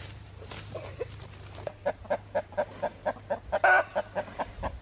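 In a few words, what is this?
chicken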